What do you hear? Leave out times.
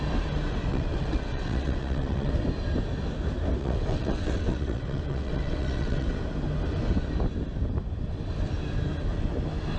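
Cars of a BNSF train rolling past close by: a steady, loud noise of steel wheels on rail, with faint high-pitched tones wavering through it.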